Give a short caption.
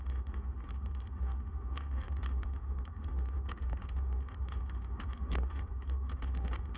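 Wheeler mountain bike ridden over a dirt trail, heard from a camera mounted on its handlebars: a steady heavy low rumble.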